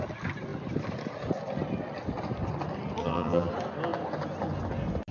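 Outdoor background with people's voices talking indistinctly, over a steady rumble and scattered short knocks.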